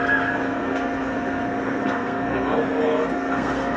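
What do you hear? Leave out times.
Electric commuter train coming to a stop at a station.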